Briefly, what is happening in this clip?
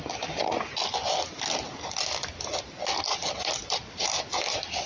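A red fox eating at a feeding board close to the microphone.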